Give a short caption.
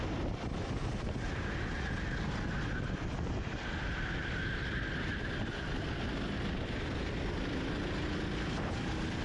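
Sodi SR4 390cc rental kart's single-cylinder four-stroke engine running hard at racing speed, without a break. A high squeal comes and goes several times over the engine and track noise.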